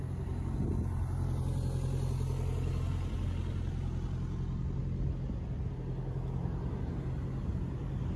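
Road vehicle engines on a city street: a double-decker bus running as it passes close by, with a car approaching, giving a steady low engine drone over traffic noise.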